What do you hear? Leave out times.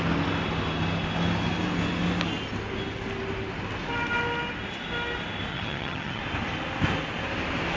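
Steady road traffic noise from engines of passing vehicles on a busy street, with a few brief tones sounding over it.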